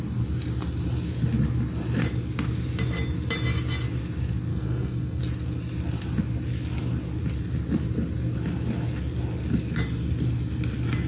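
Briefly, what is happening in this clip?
Cassava balls frying in a miniature wok, oil sizzling, with scattered sharp clinks of a tiny metal slotted spoon against the pan as the balls are turned and lifted out.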